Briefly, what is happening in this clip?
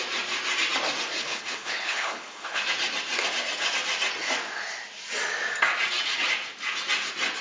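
Wax crayon scribbling fast back and forth on a paper colouring page on a wooden tabletop.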